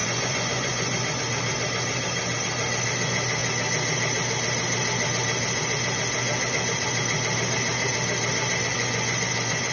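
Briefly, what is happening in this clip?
Serdi 60 valve-seat machine's spindle running as a counterbore cutter machines an aluminium cylinder head out from .800 to .980 inch, a steady whirring with a few fixed tones over a low hum.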